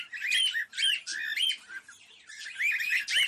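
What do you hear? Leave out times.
Cockatiels chirping in rapid, near-continuous runs of short shrill notes.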